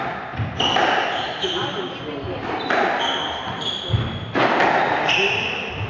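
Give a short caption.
A squash rally: the ball smacks off rackets and the front wall in quick irregular hits, with shoes squeaking on the wooden court floor, echoing in the court.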